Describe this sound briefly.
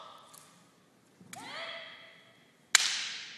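Practice strikes in naginata.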